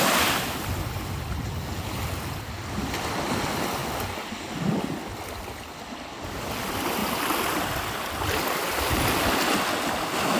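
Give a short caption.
Waves washing onto a shore in steady wind, with wind buffeting the microphone. The sound swells and ebbs.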